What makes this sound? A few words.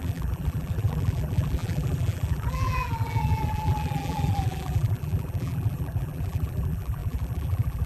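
monkey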